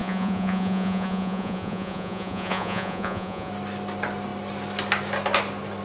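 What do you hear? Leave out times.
Hands working a Hippo water-displacement bag inside a toilet cistern as it is filled.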